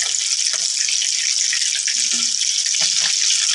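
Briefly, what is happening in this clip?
Potato kababs shallow-frying in hot oil in a pan.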